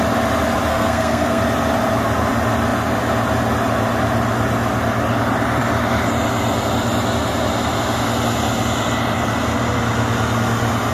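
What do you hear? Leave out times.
Diesel engines of a New Holland 8060 combine harvester and a Sumitomo excavator running together, a steady, even drone.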